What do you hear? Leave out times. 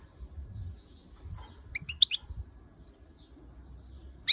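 Female European goldfinch giving sharp, high-pitched calls, single notes and quick runs of two or three at irregular intervals.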